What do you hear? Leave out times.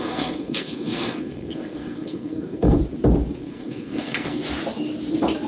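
A wrapped barn door slab bumping against the wall and floor as it is shifted and set in place: two pairs of dull thumps.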